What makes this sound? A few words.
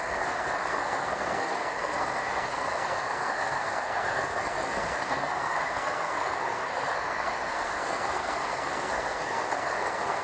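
freight train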